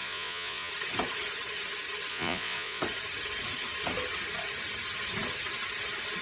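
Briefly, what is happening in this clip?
Kitchen knife cutting through raw beef chuck roast and knocking on a cutting board, about six short knocks at irregular intervals.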